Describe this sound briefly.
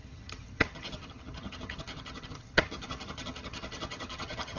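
A coin scratching the latex coating off a paper scratch-off lottery ticket: a few light taps, two sharper clicks.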